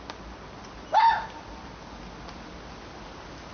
London Borough of Lewisham, Greater London, UK - Close Fox in the rain under the Flightpath
By the edge of Hither Green Cemetery on a rainy evening this young fox is disturbed by my presence. A man in the next garden had swept an area and left some food but the fox had to go past me to get to it. He was not happy. The flight path into Heathrow Airport is quite low here. Planes are constantly overhead with few gaps between.
August 2013